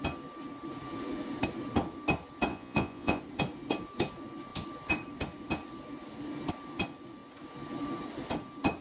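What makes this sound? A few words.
forging hammer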